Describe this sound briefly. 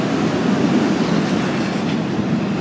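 Norfolk Southern freight train of multi-level autorack cars rolling past close by: a steady rumble and rattle of wheels on rail.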